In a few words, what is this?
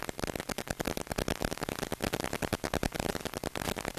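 radio static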